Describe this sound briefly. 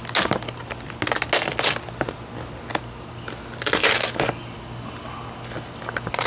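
Cured fiberglass skin of mat and cloth being peeled off the surface it was laid up on. It comes away in irregular crackling, tearing bursts as the resin-set layers separate, with a low steady hum underneath.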